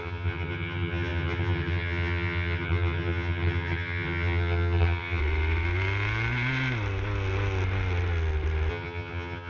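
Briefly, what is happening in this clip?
Enduro dirt bike engine being ridden, revs rising and falling repeatedly as the throttle is opened and closed.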